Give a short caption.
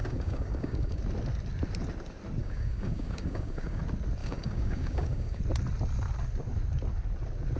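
Wind buffeting an action camera's microphone as a mountain bike rides fast down a dirt trail: a heavy, steady rumble of wind and tyres on dirt.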